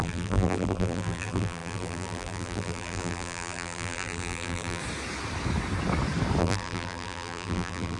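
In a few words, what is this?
wind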